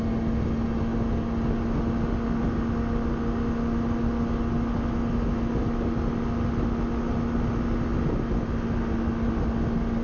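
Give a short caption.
Motorcycle engine running at a steady speed under way, its pitch holding nearly level, with wind rushing over the microphone underneath.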